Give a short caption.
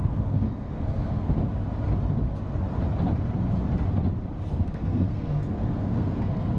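Inside a moving local train carriage: the steady rumble and rail noise of the train running.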